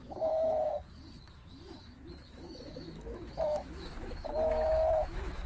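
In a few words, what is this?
dove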